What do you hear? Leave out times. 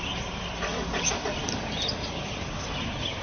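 A flock of wild budgerigars chirping: short, sharp, high calls scattered through, sometimes two in quick succession.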